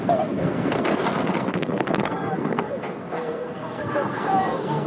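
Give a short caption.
Steel rollercoaster train of The Smiler, a Gerstlauer Infinity Coaster, running through its course: a steady rush of wind on the microphone and track noise.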